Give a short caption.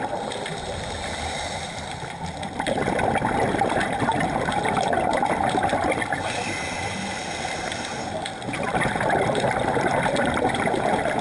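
Scuba diver's breathing through a regulator, heard underwater.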